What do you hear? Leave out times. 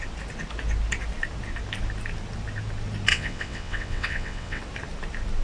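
Cat eating fish: faint, quick, irregular clicking smacks of chewing.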